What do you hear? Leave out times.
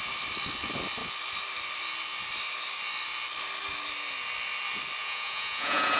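Belt grinder running with an ash axe handle being shaped against its abrasive belt.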